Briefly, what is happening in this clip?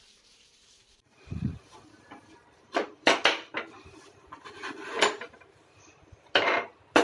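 Metal parts of a gas stove clinking and clattering as they are handled during cleaning.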